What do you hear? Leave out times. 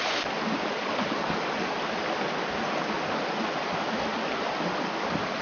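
Steady rushing water.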